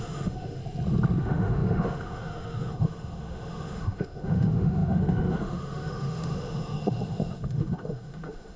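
Underwater breathing of a diver on a tankless hookah regulator, recorded underwater: exhaled bubbles gurgle past in loud low swells every few seconds between quieter inhalations.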